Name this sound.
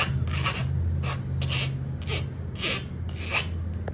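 sieve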